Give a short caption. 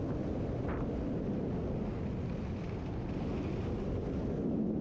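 Wind buffeting a skier's camera microphone during a fast run down groomed corduroy, with the hiss of skis carving firm snow in repeated turns.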